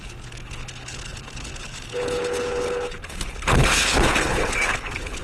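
Road and engine noise from inside a car on a snowy road; a car horn sounds for about a second, then a loud crash as the car slides sideways out of control, dying down after about a second.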